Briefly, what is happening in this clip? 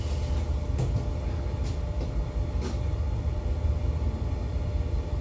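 A superyacht's bow thruster running steadily with a low mechanical rumble, holding the bow in after the main engines are stopped.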